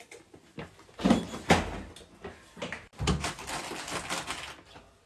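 A quick run of knocks and thuds from hurried handling of things, then a couple of seconds of rustling and clatter, some of it at a bathroom counter.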